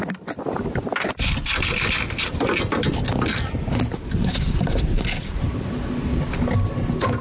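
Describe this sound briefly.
Hand-tool work under a car's rear bumper: a socket wrench on an extension bar against a bolt, giving irregular metallic clicks, knocks and scrapes.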